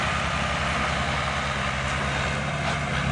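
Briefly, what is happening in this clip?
Heavy diesel engine of earthmoving machinery running steadily.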